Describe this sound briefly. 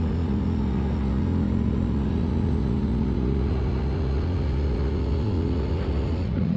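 UTV side-by-side engine running under way.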